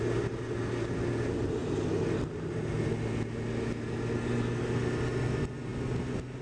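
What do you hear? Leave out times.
Honda CBR600F's inline-four engine and wind noise while riding, the engine pitch rising and falling through the gears.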